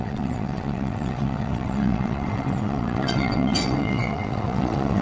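Sulzer-engined BR 'Peak' Type 4 diesel locomotive running slowly on the approach, its engine a steady low drone that grows louder as it comes nearer. A short run of sharp high clicks with a thin squeal comes about three seconds in.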